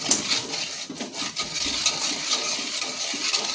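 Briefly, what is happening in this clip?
Metal spatula scraping and clinking irregularly against an aluminium wok as plastic is stirred and pressed in shallow hot cooking oil.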